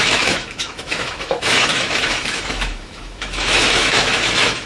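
Clear plastic bag of party blowers crinkling as gloved hands dig in and pull blowers out, in several bursts of rustling.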